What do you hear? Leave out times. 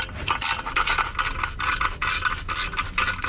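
Ratchet wrench clicking in quick runs, with metal clinks, as the bolts of a 2007 Ford Focus clutch pressure plate are turned on the flywheel.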